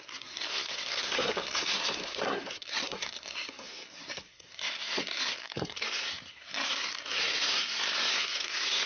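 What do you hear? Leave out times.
Clear plastic bag crinkling and rustling in irregular handfuls as a rolled foam sleeping pad is pulled from its cardboard box and unwrapped.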